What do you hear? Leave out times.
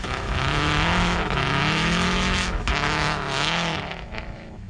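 Subaru rally wagon's flat-four engine revving up and down as the car slides through snow, heard at a distance.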